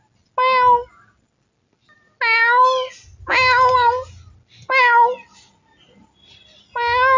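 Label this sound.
kitten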